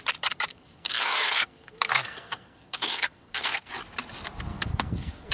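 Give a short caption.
Mason's trowel scraping and smearing cement plaster across the face of a stone step, in many irregular strokes, some short and some longer sweeps.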